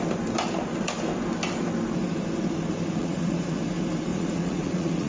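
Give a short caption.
Steady mechanical hum of ventilation-type machinery.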